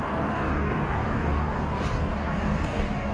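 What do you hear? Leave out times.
Tezgam Express passenger coaches rolling past as the train departs.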